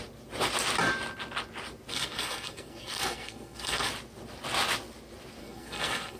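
Paper towel rustling as it is pressed and patted down over wet chopped romaine lettuce in a pan, a soft swish about once a second. A sharper knock about a second in is the loudest sound.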